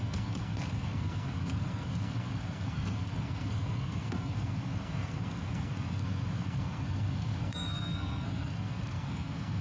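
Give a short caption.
A steady low hum, with scattered clicks and taps from seasoning shakers being picked up, shaken and set down on the counter.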